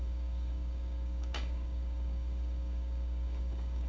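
Steady low hum of room tone, with one faint click about one and a half seconds in.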